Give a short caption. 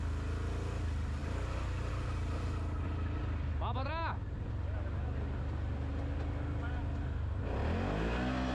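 Can-Am ATV engine running, a steady low rumble, with other engines of the riding group nearby.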